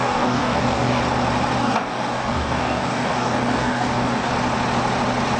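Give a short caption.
Heavy construction equipment engine running at a steady idle.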